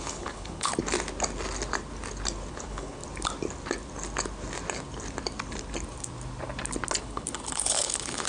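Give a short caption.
Biting into and chewing a McDonald's blackcurrant pie, its crisp pastry crust crunching.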